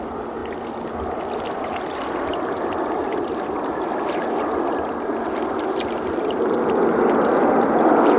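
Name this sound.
jet engine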